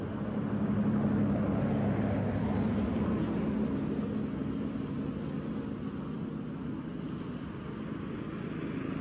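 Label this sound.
vehicle engine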